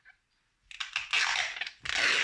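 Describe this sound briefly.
Masking tape being ripped off the roll and wrapped around a block of battery cells.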